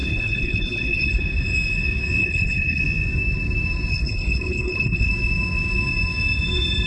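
Freight train hopper cars rolling past with a heavy low rumble of steel wheels on rail, under a steady high-pitched wheel squeal made of several tones.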